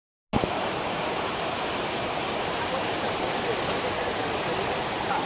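Waterfall pouring down a smooth rock face into a pool: a steady, loud rush of water that starts abruptly under half a second in.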